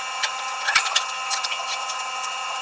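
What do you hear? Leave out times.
Spanners clinking and scraping on the steel hydraulic hose fittings of a Yanmar B22 mini excavator's control valve block: scattered light clicks and knocks, a few sharper ones, over a steady high hum.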